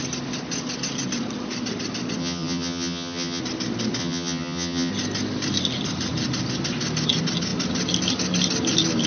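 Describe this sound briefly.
Aerosol spray-paint can hissing as candy yellow paint is sprayed onto a motorcycle wheel rim.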